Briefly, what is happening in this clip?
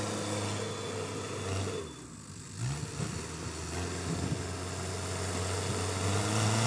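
Mahindra backhoe loader's diesel engine working as the machine pushes loose soil with its front bucket, its speed rising and falling again and again as the throttle is worked.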